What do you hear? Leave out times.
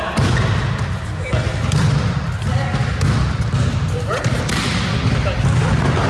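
Volleyball rally in a large gym.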